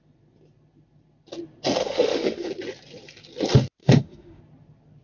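Loud rustling, crackling noise for about two seconds, beginning about one and a half seconds in and ending with two short sharp knocks.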